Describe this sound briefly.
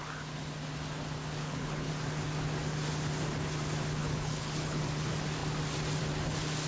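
Motorboat engine running at speed, a steady hum under heavy wind noise on the microphone and the rush of the wake.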